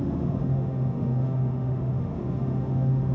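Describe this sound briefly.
Honda Civic Type R's four-cylinder engine heard from inside the cabin, running hard at around 5,000 rpm on track, its pitch stepping up and down again and again as it pulls and eases off.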